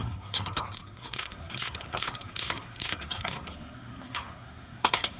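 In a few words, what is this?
ratchet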